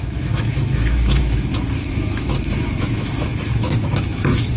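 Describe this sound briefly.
Large steel tailor's shears cutting blouse fabric and its paper pattern on a wooden table: soft snipping and rustling with scattered clicks.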